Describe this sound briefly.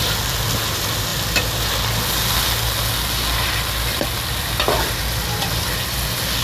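Raw meat and onions sizzling in hot oil in an aluminium karahi while being stirred with a metal slotted spoon, with a few sharp clinks of the spoon against the pan.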